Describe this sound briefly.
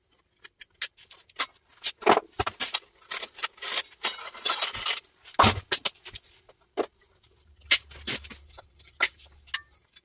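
Scattered metallic clicks and clinks of hand tools and bike parts as an old Schwinn mountain bike is worked on in a repair stand.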